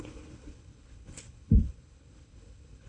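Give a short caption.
Ink pen scratching across newsprint in a few short drawing strokes.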